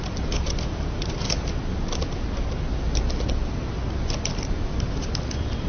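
Typing on a computer keyboard: short runs of light key clicks every second or so, over a steady low hum.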